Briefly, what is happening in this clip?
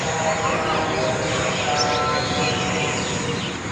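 Outdoor ambience with many birds chirping over a steady background noise.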